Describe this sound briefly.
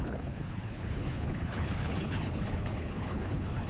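Strong wind buffeting the microphone with a loud steady low rumble, over the sound of a passing freight train.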